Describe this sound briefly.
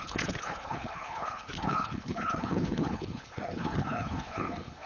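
Many short, high animal calls repeating throughout, over the low thumps and rustle of a handheld camera being carried while walking.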